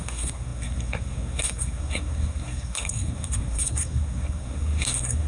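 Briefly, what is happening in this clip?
Scissors snipping a paper sticker: scattered short, sharp snips.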